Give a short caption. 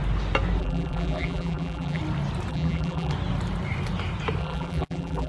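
Pot of water boiling as fish balls are scooped out with a wire mesh strainer and wooden spoon, with a few light clicks of spoon on strainer. Faint animal calls in the background.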